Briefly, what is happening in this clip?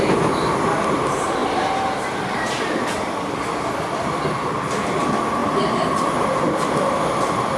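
SMRT C751B metro train heard from inside the car while running at speed.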